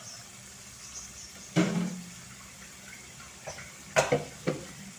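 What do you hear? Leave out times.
Watery chili sambal simmering in a metal wok over a gas flame: a steady hiss with small pops and bubbling.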